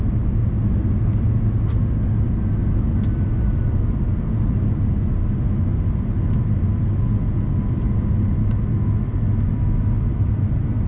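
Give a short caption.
Cabin noise inside an Airbus A350-900 on approach: a steady low rumble of airflow and its Rolls-Royce Trent XWB engines, with a faint thin whine holding near one pitch.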